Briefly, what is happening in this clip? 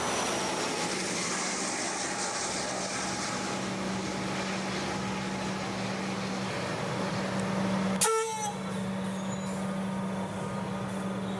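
Metro Trains Melbourne Comeng electric suburban train pulling into the platform and slowing, a steady low hum from its equipment over the rumble of wheels on rail.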